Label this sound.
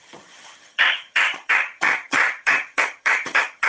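clapping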